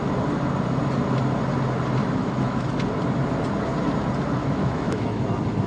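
Suzuki Every Wagon van on the move: a steady rumble of engine and road noise, with a few faint ticks.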